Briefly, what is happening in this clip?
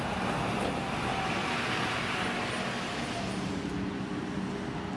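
Diesel buses running at a bus interchange, their engines humming steadily.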